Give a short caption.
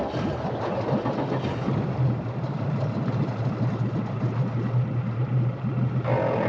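Yamaha outboard motor of an Atlantic 75 RIB running at low speed.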